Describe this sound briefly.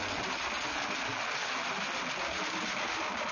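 Kerala temple fireworks (vedikkettu) going off at ground level: a rapid, dense barrage of firecracker blasts.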